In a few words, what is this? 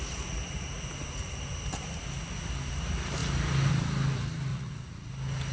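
vehicle engine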